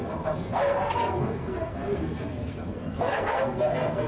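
Mostly speech: a man talking in French into a handheld microphone during an interview.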